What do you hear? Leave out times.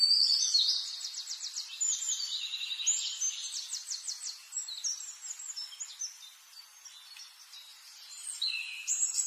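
Small aviary finches singing and calling.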